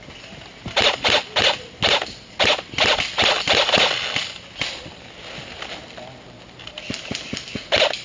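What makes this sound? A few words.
airsoft gun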